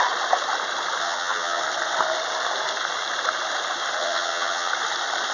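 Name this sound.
dog splash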